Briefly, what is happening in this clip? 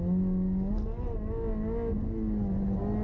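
Toyota MR-S with a swapped-in 2ZZ-GE four-cylinder engine, heard from inside the cabin under hard acceleration on track.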